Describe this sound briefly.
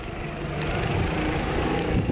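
Small petrol go-kart engines running as two karts race around a track, their pitch rising and falling with the throttle as they lap.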